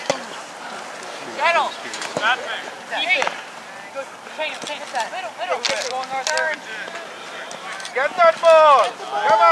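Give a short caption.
Shouts and calls from players and sideline spectators across an open soccer field, coming in scattered bursts.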